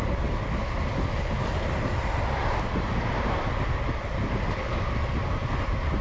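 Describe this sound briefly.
Wind buffeting the microphone of a handlebar-mounted camera on a bicycle riding along a road: a steady, loud rumble of wind noise.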